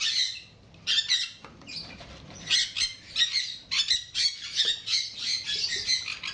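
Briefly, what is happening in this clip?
A chorus of many caged pet birds calling at once: lots of short, high calls overlapping with no break.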